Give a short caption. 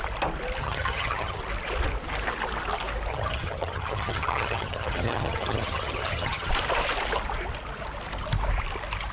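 A paddle dipping and pulling through calm canal water on a stand-up paddleboard, with irregular splashes and drips from the strokes.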